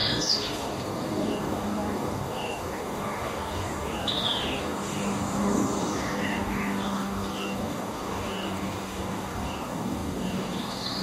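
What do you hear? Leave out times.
Birds chirping and calling over steady outdoor background noise and a low hum.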